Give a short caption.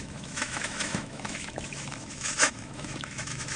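Soft sand-cement chunks crumbling between gloved hands, grit and pieces trickling and dropping into water.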